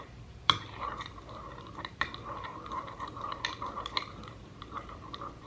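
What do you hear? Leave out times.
Metal spoon stirring glue and water in a ceramic bowl: a steady sticky stirring with irregular clinks of the spoon against the bowl.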